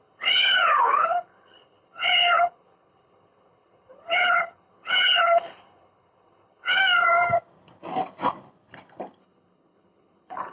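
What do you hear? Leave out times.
A domestic cat meowing loudly over and over while it is being bathed and soaped.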